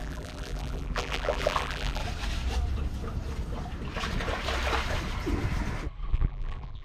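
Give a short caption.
Water splashing and sloshing with a steady low rumble underneath.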